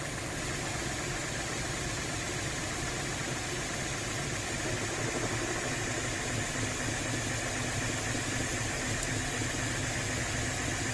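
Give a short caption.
MakerBot 3D printer running a print: a steady hum of the extruder's cooling fan and stepper motors as the print head moves.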